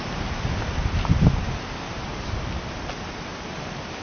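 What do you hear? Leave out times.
Wind buffeting the camera microphone in three gusts of low rumble, over a steady outdoor hiss of breeze through the trees.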